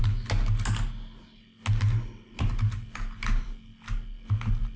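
Typing on a computer keyboard: short, irregular clusters of keystrokes with brief pauses between them.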